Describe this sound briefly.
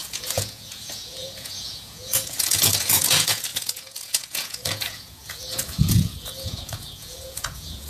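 Thin clear plastic crinkling and crackling under the fingers, with scissor snips as a bead trim is cut, in two bursts.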